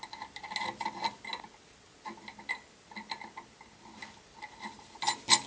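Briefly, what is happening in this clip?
Steel jam nut being turned by hand along the threaded brake chamber push rod, chasing the threads clean after the rod was cut: rapid metallic clicking and ticking with a light ring.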